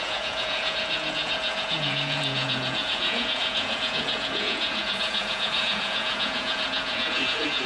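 Running sounds of On30 model steam locomotives on a layout: a steady hiss with a rapid flutter in it over a constant hum, with faint voices of people in the room behind.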